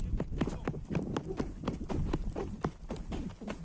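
Quick footsteps crunching over sandy, stony ground, about four a second in an even rhythm, with low rumble from the moving camera.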